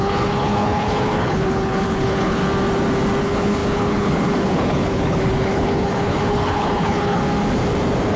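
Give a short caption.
Straight-piped BMW S1000RR inline-four engine running hard at highway speed, under a heavy rush of wind noise. Its pitch holds steady.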